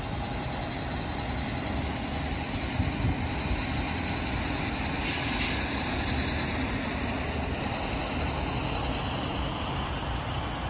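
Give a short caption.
City street traffic.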